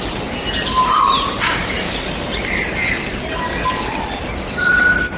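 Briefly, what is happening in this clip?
A chorus of many wild songbirds singing and calling in dense bush.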